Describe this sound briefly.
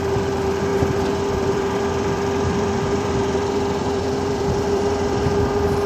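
A vehicle driving on a road: a steady engine and drivetrain drone with a held whine that slowly rises a little in pitch, over road noise.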